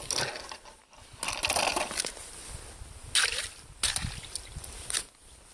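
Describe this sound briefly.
Slotted ice skimmer scooping slush and water out of an ice-fishing hole: irregular sloshing scoops and scrapes, with a few sharp knocks.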